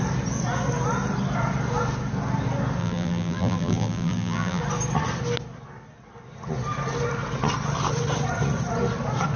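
A group of dogs vocalizing as they play and wrestle together. A sharp click about five and a half seconds in, after which the sound drops away for about a second before coming back.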